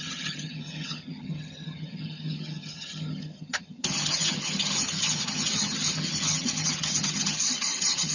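A compass pen scratching faintly as it draws a circle on 5 mm XPS foam board; about three and a half seconds in, a snap-off utility knife starts cutting through the foam, a louder dense run of small crackles and scrapes.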